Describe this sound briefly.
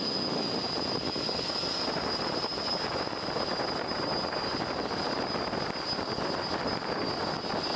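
Erickson S-64 Air-Crane heavy-lift helicopter running loud and steady as it hovers and sets down: twin turboshaft engines and main rotor. A high turbine whine sits over the rotor noise and slowly drops a little in pitch.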